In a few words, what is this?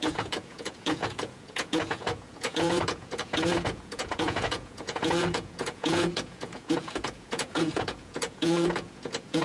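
hydraulic pump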